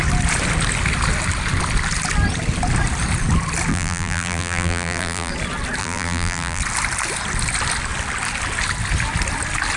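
Wind buffeting the microphone in uneven gusts, a low rumble, over the wash of choppy open river water.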